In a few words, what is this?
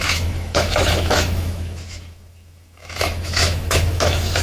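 scissors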